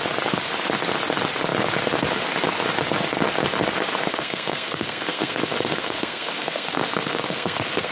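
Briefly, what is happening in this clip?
Summer rain shower falling steadily on forest leaves and a dirt path, a dense even hiss thick with separate close drop hits.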